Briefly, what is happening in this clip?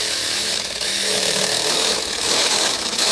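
Milwaukee Hackzall cordless reciprocating saw cutting through the yellow plastic guard tube of a PTO shaft.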